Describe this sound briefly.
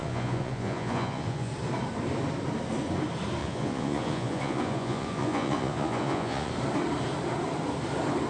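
London Underground Central line 1992 Stock train pulling out of the platform and running into the tunnel, its wheels clattering over the rail joints.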